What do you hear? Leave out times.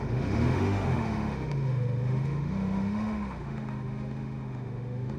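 Quad bike (ATV) engine revving up and down under load through deep mud.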